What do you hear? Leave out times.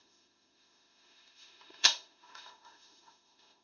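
Torx bolts on the oil pump of a Mini Cooper S N14 engine being loosened: four sharp cracks as the breaker bar breaks them free.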